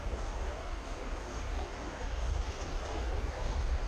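Steady rush of a fast, high-running creek.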